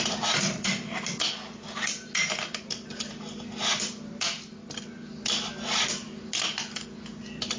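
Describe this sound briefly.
Wooden Yellowood fingerboard on white Winkler wheels being popped, flipped and landed on a stone countertop and a metal rail: irregular sharp clacks of the deck and wheels hitting the surface in quick clusters, with a few short scrapes. A steady low hum sits underneath.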